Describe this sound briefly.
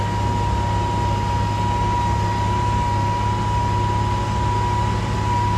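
MB-trac 1300 tractor's six-cylinder diesel engine running steadily under way, heard from inside the cab as a strong low hum.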